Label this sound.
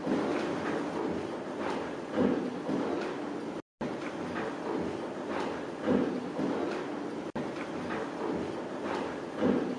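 thuds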